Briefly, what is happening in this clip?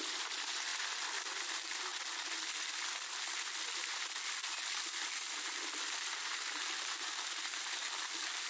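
Steady gush of water pouring from a borewell outlet pipe, the sign that the 3 HP submersible pump down the bore is running and delivering water.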